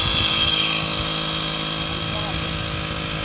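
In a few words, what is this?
RC helicopter engine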